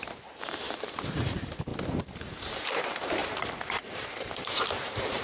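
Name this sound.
camera shutter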